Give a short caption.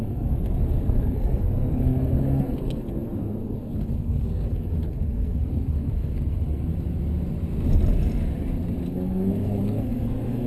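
BMW 118d's four-cylinder turbodiesel heard from inside the cabin while driven hard on a track, its engine note climbing in pitch several times and dropping back, over a constant heavy tyre and road rumble.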